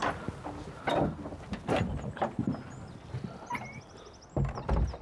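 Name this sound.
door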